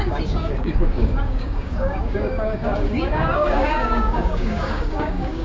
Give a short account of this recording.
… I’m strolling one of the last Saturday markets in town before Christmas… mingeling closely along the stalls… it’s a strong, icy wind around… …ein Marketbummel über den letzten Samstag's Wochenmarkt vor Weihnachten… mische mich unter die Leute an den Ständen… es geht ein eisiger, starker Wind über den Platz…